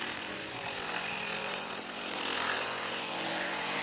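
Handheld electric chipping hammer running steadily, chiseling out cracks in a concrete driveway.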